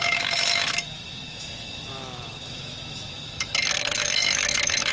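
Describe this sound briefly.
An electric bench grinder sharpening an axe head: steel grinding against the spinning wheel with a high, ringing noise in four long passes. Between the passes come three short, quieter breaks in which the wheel spins free.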